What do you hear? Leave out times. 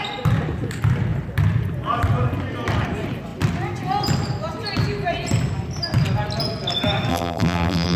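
Basketball bouncing on a hardwood gym floor during play, with spectators' and players' voices echoing in the hall.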